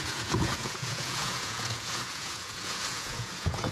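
Steady rustling and scraping as things are rummaged around in a cardboard box, with a few light knocks.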